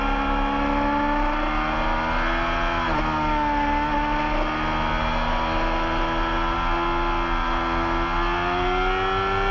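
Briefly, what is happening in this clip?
Racing motorcycle engine at full race pace, its pitch climbing under throttle and dropping sharply at the gear changes.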